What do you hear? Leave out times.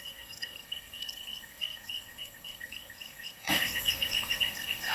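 Night insects chirring steadily, with pulsed high chirps over the top.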